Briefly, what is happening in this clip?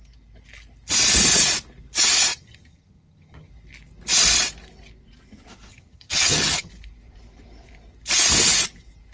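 Aerosol can of black spray paint hissing in short, separate bursts, about a dozen in all.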